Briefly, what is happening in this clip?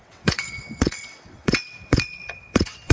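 Suppressed Ruger 10/22 with a 4.5-inch barrel and a Rugged Oculus rimfire suppressor firing .22 LR, each shot a sharp crack.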